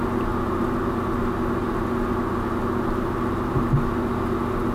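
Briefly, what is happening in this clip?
Steady low electrical hum made of several held tones.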